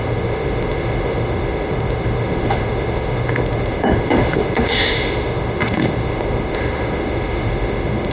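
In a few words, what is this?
clicks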